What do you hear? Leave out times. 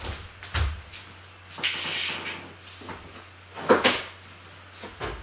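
Window or balcony door being shut and latched: a run of knocks, clicks and short rustling swishes, over a faint steady hum.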